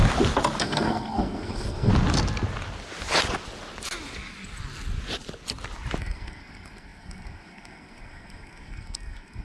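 Handling noises of fish and tackle on a boat deck: scattered knocks and rustles, then two sharp clicks about three and five seconds in, over wind on the microphone; it is quieter over the last few seconds.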